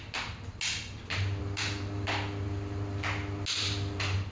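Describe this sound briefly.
A child doing jumping jacks with an overhead clap.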